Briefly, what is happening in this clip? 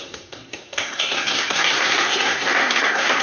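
Audience applauding.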